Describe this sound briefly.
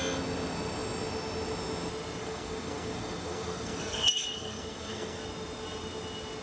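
Nakamura-Tome NTMX multitasking lathe milling a workpiece with a rotating cutter in its B-axis spindle.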